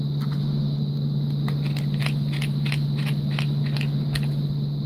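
Small Phillips screwdriver turning in the flame-adjustment screw of a plastic butane torch lighter: a string of small clicks and scrapes, thickest from just under two seconds in to past four seconds. A steady low hum runs underneath.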